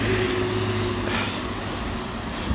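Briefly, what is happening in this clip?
Street traffic: a motor vehicle's engine running close by as a steady hum, over a background of road noise.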